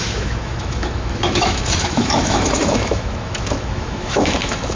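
Steel square-link tire chains clinking and rattling as they are draped and pulled around a truck tire by hand, with a louder clank about four seconds in.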